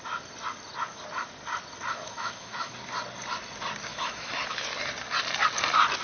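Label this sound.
dog panting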